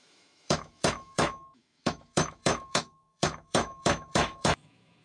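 About a dozen sharp metallic hammer blows on a steel punch held against a rust-seized pocket knife in a bench vise, coming in three quick runs, each blow ringing briefly.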